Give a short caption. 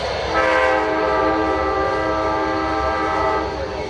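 Diesel locomotive air horn sounding one long steady chord of several tones over the rumble of the approaching train.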